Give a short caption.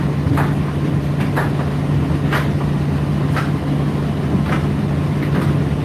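Indesit IDC8T3 condenser tumble dryer running mid-cycle: a steady low hum from the motor and fan.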